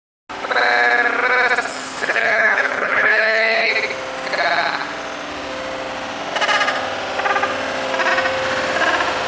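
A woman singing with a wavering, wobbling pitch, holding and sliding long notes; it cuts in suddenly about half a second in and cuts off suddenly near the end.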